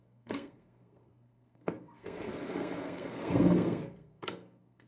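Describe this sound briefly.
Sewing machine stitching along an elastic waistband.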